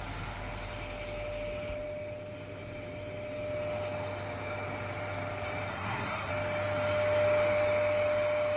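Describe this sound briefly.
Dyson Stowaway Animalpro cylinder vacuum cleaner running steadily at full speed, a constant rushing hiss with an even motor whine.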